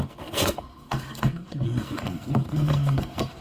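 Cardboard packaging being handled: a collectible figure's window box sliding and knocking against the cardboard shipping box it was jammed into, with a series of short scrapes and taps, the loudest less than a second in.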